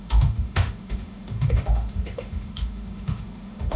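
Typing on a computer keyboard: irregular keystrokes, a few a second, in uneven runs.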